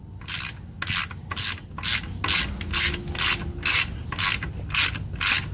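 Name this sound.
ratchet wrench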